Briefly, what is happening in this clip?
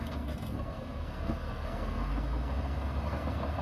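Heavy diesel engines of a Shantui DH17 C2 bulldozer and Shacman 10-wheel dump trucks running steadily as they work.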